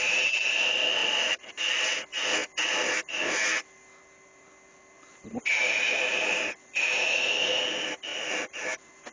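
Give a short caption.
Wood lathe turning tool cutting a small spinning spindle blank in a series of passes to take down its thickness.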